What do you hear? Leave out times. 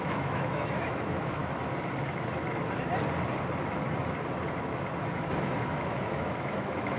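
Air blower of a diesel-fired bitumen tank burner running steadily, with a faint steady whine over its hum.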